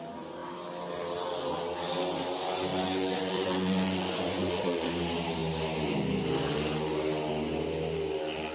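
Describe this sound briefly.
Speedway motorcycles, 500 cc single-cylinder methanol engines, racing around the track at full throttle.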